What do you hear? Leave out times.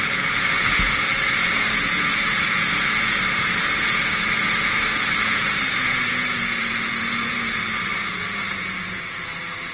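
A snowmobile engine running under way, with wind and track noise.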